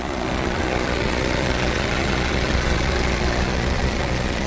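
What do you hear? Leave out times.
Kia Sportage engine idling steadily, heard up close with the bonnet open.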